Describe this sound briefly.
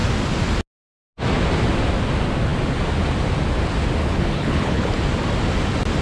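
Whitewater river rushing over boulders below a waterfall: a steady, dense rush of water.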